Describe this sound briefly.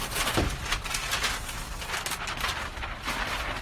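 Large sheets of chart paper rustling and crinkling as a written page is lifted and folded back over the top of the board.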